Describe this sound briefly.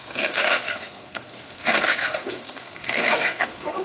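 Kitchen knife chopping fresh coriander on a wooden cutting board.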